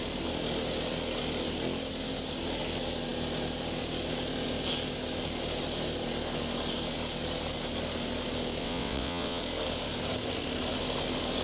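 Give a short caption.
Single-cylinder ATV engine running at a steady, even pace while the quad travels along a dirt trail.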